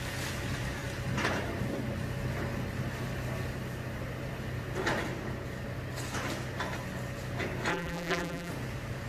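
New Holland hydraulic excavator's diesel engine running steadily while broken concrete and rubble clunk and scrape in a handful of short knocks, the sharpest about five seconds in.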